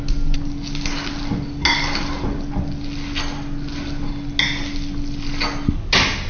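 Metal fork stirring a moist tuna and breadcrumb filling in a glass bowl, with repeated scraping and several sharp clinks of the fork against the glass.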